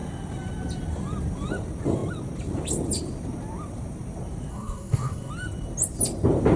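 Rhesus macaques calling: faint short rising coos repeated about once a second, with a few high, sharp chirps. The calling and rustling grow louder near the end.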